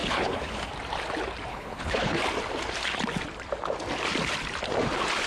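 Wading through a shallow creek in waders: water sloshing and splashing around the legs with each step, with scattered small knocks and clicks.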